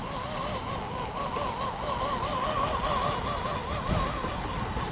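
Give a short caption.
Electric motors and gearboxes of radio-controlled scale crawlers whining as they drive, the pitch wavering up and down.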